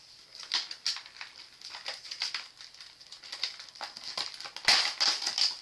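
Clear plastic packaging from a trading card box being handled and pulled apart: irregular crinkling and crackling with sharp snaps, the loudest about four and a half seconds in.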